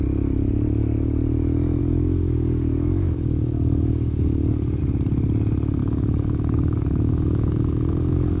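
Motorcycle engine running steadily under way, with some clatter mixed in.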